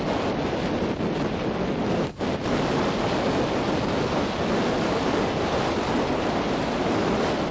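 Wind buffeting the microphone over the rush of sea water, a steady noise with a brief dip about two seconds in.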